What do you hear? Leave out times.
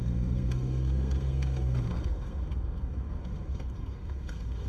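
A car on the move: low engine and road rumble.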